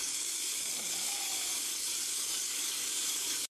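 Bacon sizzling in a small frying pan on a camping gas stove: a steady hiss that stops abruptly near the end.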